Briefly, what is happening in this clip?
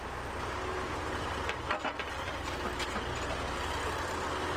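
Vintage Priestman Tiger cable excavator working: its engine runs steadily while the cable-worked bucket digs, with occasional short knocks over the engine.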